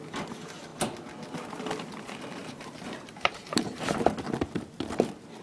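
Pet rat rustling and scrabbling through cloth and paper nesting material in its cage: irregular crinkling with scattered small sharp clicks, a few louder ticks about half a second in and around three and a half seconds in.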